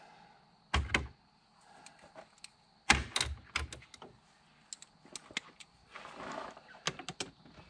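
Hand tools and plastic engine-bay parts knocking and clicking as they are handled, with two louder thuds about a second and about two and a half seconds in, then a run of small clicks.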